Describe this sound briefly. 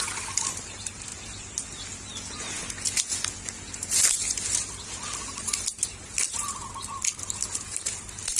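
Irregular sharp clicks and snaps of twigs and leaves being handled and cut as a wild honeybee nest is taken from its branch, over a faint low hum.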